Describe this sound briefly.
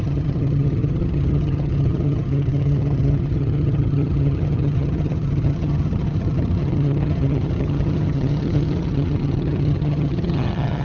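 Junior dragster's single-cylinder engine idling steadily, close to the camera.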